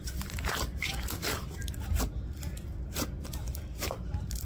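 Sticky, lightly activated slime being kneaded and stretched by hand, giving irregular sticky crackles and pops.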